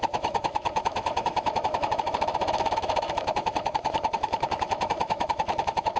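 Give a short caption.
Ride-on live-steam Pacific locomotive running on its track, heard from on board: a steady, fast, even clatter of its running gear and wheels.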